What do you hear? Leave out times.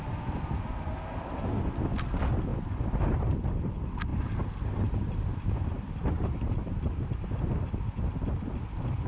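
Wind and street-traffic rumble on a moving bicycle.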